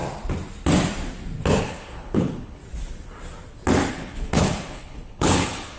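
Boxing gloves smacking into handheld focus mitts: seven sharp punches in two quick combinations, four and then three, each slap followed by a short echo.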